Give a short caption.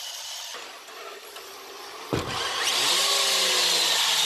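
RC car's electric motor whining at high revs in a burnout, wheels spinning in place.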